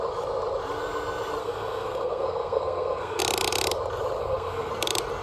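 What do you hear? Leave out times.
Electric gear motors of a Huina radio-controlled excavator whining steadily as the boom, arm and bucket move. There are several brief clattering bursts as dirt drops from the bucket into the dump truck's bed.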